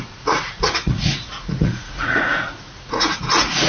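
Marker pen writing on paper: a string of short, faint scratching strokes as letters and numbers are written.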